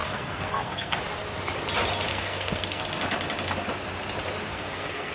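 Outdoor street background: a steady low hum under a faint even hiss, with a few light ticks.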